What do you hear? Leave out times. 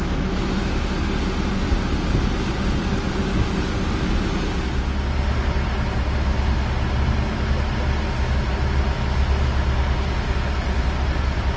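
Heavy diesel engines running steadily as a loaded Western Star dump truck with a half-round trailer pulls slowly away from a John Deere 350D LC excavator.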